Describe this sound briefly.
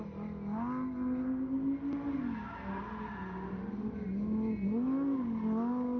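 Lamborghini Huracán EVO's V10 revving up and down over and over as the car drifts around cones, with tyres squealing and skidding on the tarmac.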